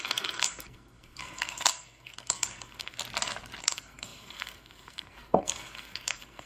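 Dark chocolate chips poured from a foil bag rattle into a stainless steel mixing bowl, a dense run of clicks that thins out to scattered ones. The chips are then stirred into cookie dough with a silicone spatula, with a couple of dull knocks near the end.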